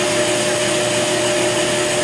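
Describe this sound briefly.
Ammco brake lathe running with its cutting bits on a fast-feed pass across a brake rotor, stripping the worn surface down to bare metal: a steady mechanical whir with a constant two-tone hum.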